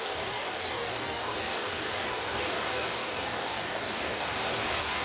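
Mammoet self-propelled modular platform trailer running as it manoeuvres on its hydraulically steered wheel sets: a steady mechanical drone from its engine unit and hydraulics, with a faint whine.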